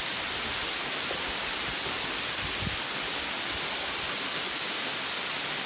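Steady rain falling on forest foliage, an even hiss, with two soft low thumps, one right at the start and one about two and a half seconds in.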